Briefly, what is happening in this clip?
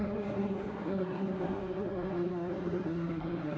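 Metro train pulling into the station and braking along the platform: a whine falls steadily in pitch as it slows, over the rumble of the wheels on the rails.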